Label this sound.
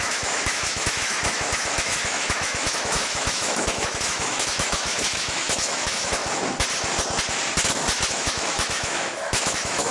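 firecrackers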